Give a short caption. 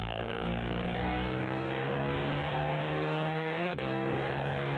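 A 450 cc race motorcycle engine at full throttle.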